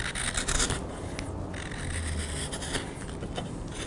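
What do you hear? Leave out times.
Hook knife cutting into the bowl of an alder spoon: faint scraping, shaving cuts in short strokes, bunched into runs with pauses between and a few sharp clicks.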